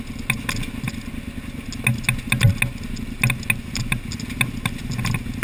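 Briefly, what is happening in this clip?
KTM adventure bike's V-twin engine running at low revs while the bike rolls slowly over loose rock.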